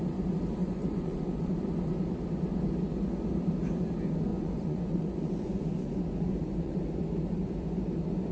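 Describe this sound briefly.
Jet airliner engine and cabin noise heard from a window seat over the wing.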